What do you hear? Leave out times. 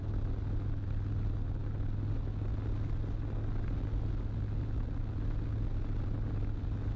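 Harley-Davidson Dyna motorcycle's V-twin engine running steadily under way, with a strong, even low hum and no change in speed.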